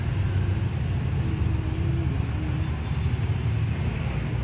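Busy street ambience: a steady low rumble of vehicle engines and traffic.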